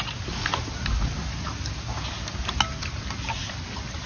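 Eating sounds: scattered light clicks and clinks of a spoon in a glass dipping-sauce bowl, one sharper clink with a short ring a little under three seconds in, over a low steady rumble.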